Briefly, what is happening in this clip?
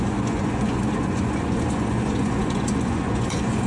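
Spam slices sizzling in a frying pan over the steady hum of a range hood exhaust fan, with a few small sharp ticks.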